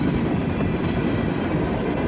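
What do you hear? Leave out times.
A CSX freight train's tank cars and open-top hopper cars rolling past close by: a steady loud rumble and clatter of steel wheels on the rails, with a faint high-pitched squeal coming and going.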